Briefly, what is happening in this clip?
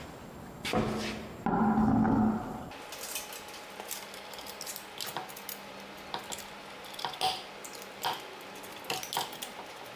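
Wheel going back on a car: small metallic clinks of lug nuts being handled and threaded on.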